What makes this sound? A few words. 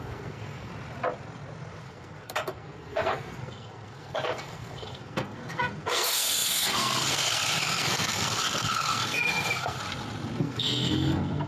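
circular saw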